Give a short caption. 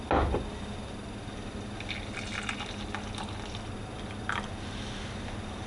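A glass mug set down on a kitchen countertop with a sharp knock.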